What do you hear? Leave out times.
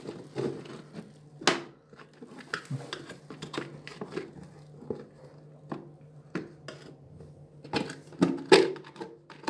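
Hard plastic clicking, creaking and knocking as a washing machine's detergent drawer housing is prised apart at its clips with a small screwdriver. The clicks come at uneven intervals.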